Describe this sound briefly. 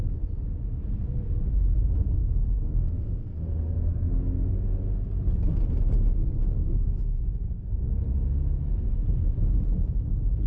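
Mazda RX-8's twin-rotor Renesis Wankel engine heard from on board during track driving, its note repeatedly climbing in pitch and dropping back through gear changes and corners, over heavy low road and wind rumble.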